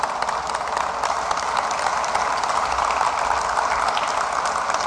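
An audience applauding steadily: the dense, even clatter of many hands clapping.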